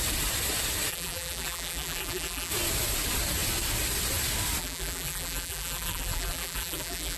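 A steady rushing noise with faint, distant voices.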